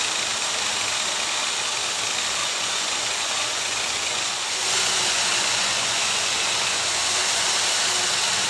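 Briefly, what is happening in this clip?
Bench buffer motor running steadily, its cloth buffing wheel spinning while small metal parts are pressed against it for polishing.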